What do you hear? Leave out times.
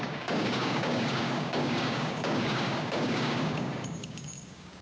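A long stretch of rapid gunfire.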